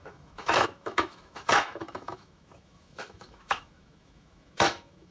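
A hand tapping and knocking on a hard tabletop: scattered, sharp taps at uneven intervals, the loudest about a third of half a second in, about one and a half seconds in and about four and a half seconds in.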